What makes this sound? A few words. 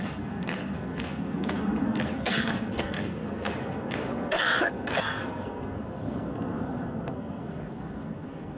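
marching footsteps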